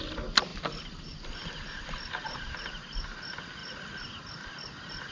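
Crickets and other insects calling: a regular high chirp about two and a half times a second over a buzzing, pulsing trill, with one sharp click about half a second in.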